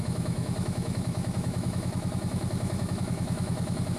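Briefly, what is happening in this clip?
Honda Rebel 500's parallel-twin engine idling with an even pulse.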